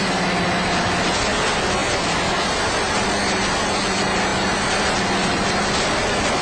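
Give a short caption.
Loud, steady hiss of static from the audio channel of an analog FPV video receiver, with a faint hum underneath that wavers in pitch.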